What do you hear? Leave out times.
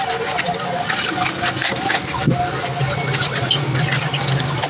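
Light scrapes and scattered taps of masonry work: a steel trowel working wet concrete against a wooden form board and concrete blocks being handled.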